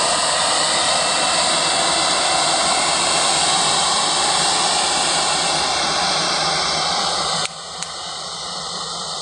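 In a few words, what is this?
jet engine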